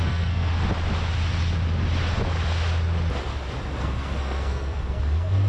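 Outboard motor of an open panga running at speed with a steady low drone, over rushing water from the wake and wind on the microphone. The engine note drops a little just before the middle and comes back higher near the end.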